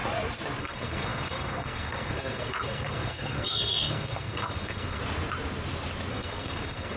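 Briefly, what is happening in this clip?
Sliced onions and green chillies sizzling in hot oil in an iron wok, stirred and tossed with a metal ladle that scrapes and knocks against the pan again and again, over a steady low rumble.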